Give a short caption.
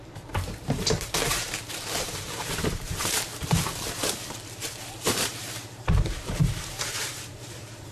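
Shrink-wrap plastic being torn and peeled off boxed trading-card cases, crackling and rustling in irregular bursts, with occasional knocks as the boxes are handled.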